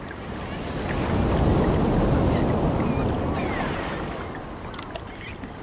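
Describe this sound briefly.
Sea surf breaking and washing up a sandy beach.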